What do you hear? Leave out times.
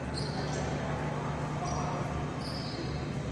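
Basketball court sounds in a gym: short high-pitched sneaker squeaks and ball bounces on the hardwood floor, over a steady low hum.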